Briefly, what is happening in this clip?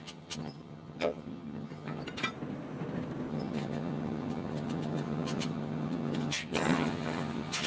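Forging power hammer striking a red-hot steel forging.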